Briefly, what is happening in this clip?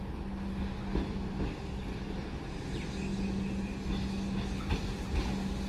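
Comeng electric suburban train arriving slowly at the platform. A low hum cuts in and out over the rumble of its approach, and the sound grows louder as the train nears.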